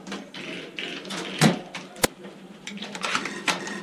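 An irregular run of sharp clicks and knocks, the loudest two about one and a half and two seconds in.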